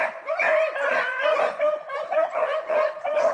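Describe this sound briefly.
A pack of beagles baying on a rabbit's trail, many voices overlapping in rapid, continuous cries.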